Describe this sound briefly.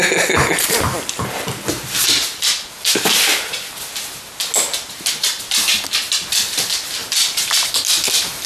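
German shorthaired pointer playing.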